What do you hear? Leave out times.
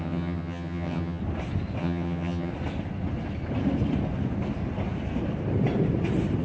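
Freight cars of a Norfolk Southern mixed manifest train rolling slowly past: a steady rumble of steel wheels on rail with clickety-clack over the joints.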